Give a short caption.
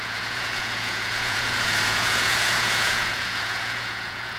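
Southern Pacific AC-11 cab-forward articulated steam locomotive working hard upgrade.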